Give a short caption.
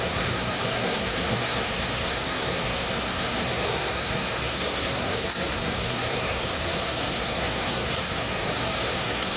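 Fanuc industrial robot arm moving through its fuse-handling routine: a steady mechanical hum with a faint steady tone. Several brief, high, sharp hisses or clicks are spread through it.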